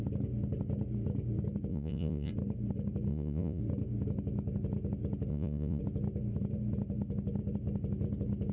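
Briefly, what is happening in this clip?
Rally car engine running loud and close at a steady pitch.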